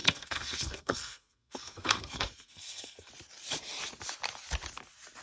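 Aged paper rustling and crinkling as hands unfold an old receipt and lift paper flaps and tags in a handmade journal: irregular rustles with a short pause about one and a half seconds in.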